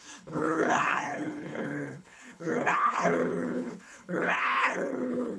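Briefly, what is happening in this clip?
A woman's voice growling in imitation of a tiger for a tiger puppet.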